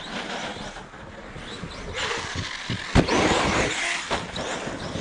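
Kraton XL electric RC truck driving through wet snow: a rushing noise that swells loud about two seconds in and holds for a couple of seconds, with one sharp knock in the middle of it.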